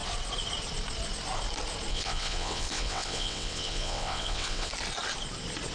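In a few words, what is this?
handling noise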